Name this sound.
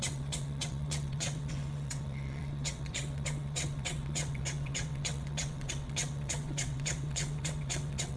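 oil pastel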